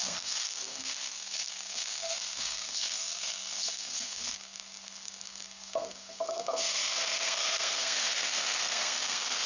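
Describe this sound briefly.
Sliced shallot and garlic crackling and sizzling in hot oil in a stainless steel pan, stirred with a spatula.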